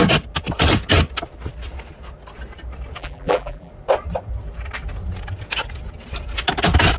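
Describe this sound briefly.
Sharp metallic clinks and knocks of hand tools and a socket on the caliper bracket bolts as they are undone.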